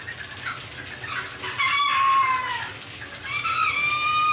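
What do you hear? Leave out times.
Rats squealing.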